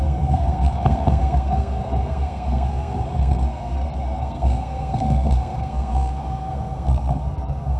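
Car driving along a street, heard from inside the cabin: a steady low rumble of engine and road noise that swells and eases a little.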